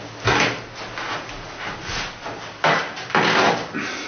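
Footsteps and clothing scuffs with a few light knocks, a man stepping back from the camera across the room; the loudest knock comes about three seconds in.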